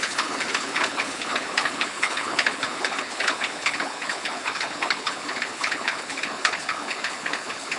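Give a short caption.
Belt-driven wheat crusher running and grinding grain: a steady hiss under a dense clatter of fast, irregular ticks.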